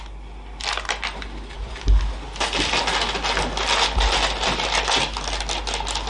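Baking paper crinkling and rustling under hands that press and fold a soft dough crust, a dense run of small clicks and rustles that starts about half a second in, with two dull thumps on the wooden table.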